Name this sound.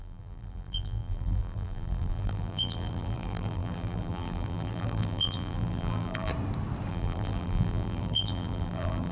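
animal call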